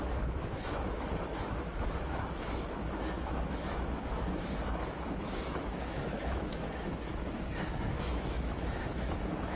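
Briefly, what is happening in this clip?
Fat bike (2018 Salsa Mukluk Carbon) riding on a groomed snow trail: steady tyre and drivetrain noise with scattered rattles and clicks.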